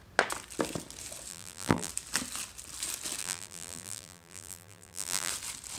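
Clear plastic shrink wrap being torn open and peeled off a small cardboard box, crinkling. A few sharp cracks come in the first two seconds, and the crinkling is loudest about five seconds in.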